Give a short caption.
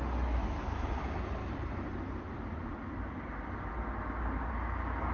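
Road traffic noise.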